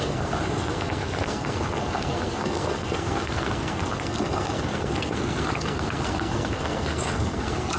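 Portuguese Water Dog puppies eating dry kibble together from a pan: many small overlapping crunches and clicks, over a steady low rumble.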